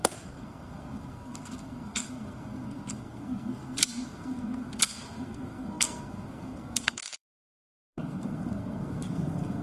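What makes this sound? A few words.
footsteps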